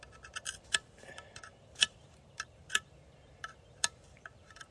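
Irregular sharp metallic clicks and ticks from the drive sprocket and clutch drum of an Echo CS-7310 chainsaw as they are worked by hand. The drum is stiff and gummed up with packed wood chips that are being cleared out.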